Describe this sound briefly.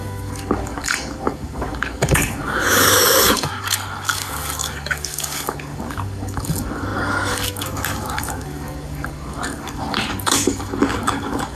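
Close-up eating sounds of rice and chicken curry eaten by hand: chewing and wet mouth clicks, with the soft squish of rice being mixed by fingers on the plate.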